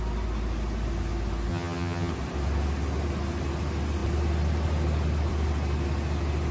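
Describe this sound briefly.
2012 Mitsubishi Fuso truck's diesel engine running steadily under load on a truck chassis dynamometer, its rear tyres driving the rollers. The deep engine drone steps up and down in pitch a few times as the speed is held.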